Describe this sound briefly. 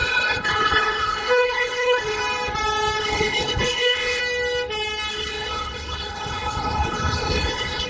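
Two-tone sirens of French fire engines sounding their alternating high-low note as the trucks drive slowly past, with the trucks' diesel engines running underneath.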